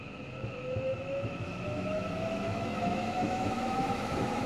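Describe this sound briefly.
Electric commuter train pulling out of a station and picking up speed. Its traction motors give a whine that rises steadily in pitch, while the running noise grows louder.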